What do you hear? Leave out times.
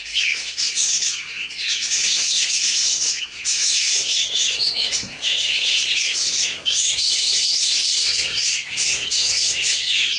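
Budgerigars chattering and warbling continuously, a dense stream of rapid chirps and clicks: the courtship chatter of budgies in breeding condition.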